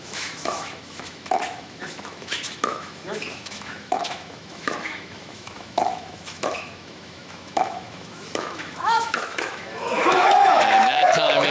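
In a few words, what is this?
pickleball paddle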